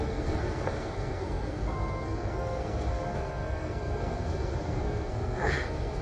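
Wind buffeting the microphone: a steady, fluctuating rumble, heaviest in the low tones, with no voices over it.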